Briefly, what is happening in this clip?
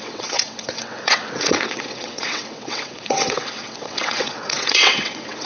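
Lettuce salad with mayonnaise dressing being tossed and mixed in a bowl: soft crunching and rustling of the leaves with scattered light clicks.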